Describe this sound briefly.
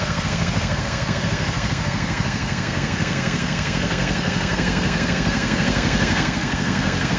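Motorcycle engines idling steadily, one of them a Kawasaki Ninja 250R parallel twin with an r's gear Wyvern aftermarket exhaust.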